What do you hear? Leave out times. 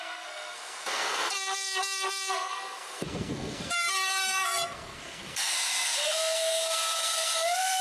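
Electric train horns sounding repeatedly.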